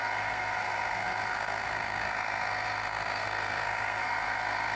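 Portable rechargeable tyre inflator's small electric compressor running steadily and quite noisily as it pumps up a car tyre, partway to its preset 32 PSI cut-off.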